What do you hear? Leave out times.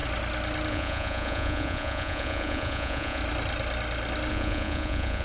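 New Holland 3630 tractor's three-cylinder diesel engine running steadily under load while pulling a disc harrow through the soil.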